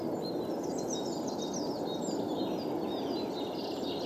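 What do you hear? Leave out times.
Many small songbirds chirping and calling, short high notes coming throughout.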